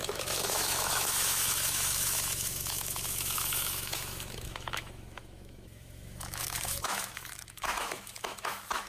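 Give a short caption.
Car tyre rolling over hollow plastic-cup toys, a long crackling crunch of splitting plastic in three stretches with short pauses, over a low steady hum.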